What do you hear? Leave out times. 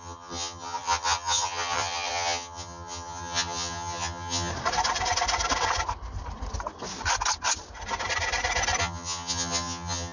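Rubbing and scraping with scattered knocks as a metal straightedge is handled and set against a concrete-block wall.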